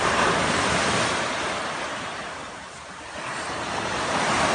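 Small waves breaking and washing up a sandy beach, surging in twice: one swell just after the start that dies away by about three seconds, and another building near the end.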